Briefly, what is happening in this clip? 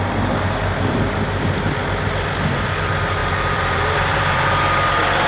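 Heavy diesel trucks driving past one after another, each engine drone and tyre noise swelling and fading.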